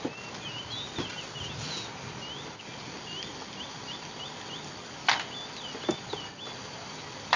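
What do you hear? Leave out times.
A screwdriver working the screws out of a twin-tub washing machine's plastic base: scattered clicks, knocks and scrapes of the tool and the plastic. Small birds chirp throughout.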